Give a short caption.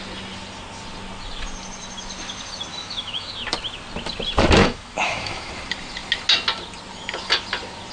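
A ratchet wrench tightening the brake caliper bracket bolts on a car's front hub: scattered clicks and metal knocks.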